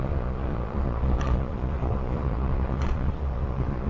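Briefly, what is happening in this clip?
Yamaha XMAX scooter's single-cylinder engine running under way, with steady road and wind noise.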